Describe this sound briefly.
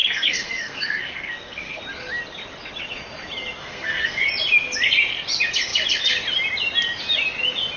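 Small birds chirping and twittering in a busy chorus: many short high chirps tumbling over one another, thicker in some spells and sparser in others.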